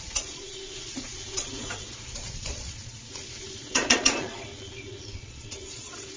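Onions and fish pieces sizzling in oil in a steel kadai, with a metal spatula scraping and knocking against the pan as they are stirred. A cluster of louder scrapes comes about four seconds in.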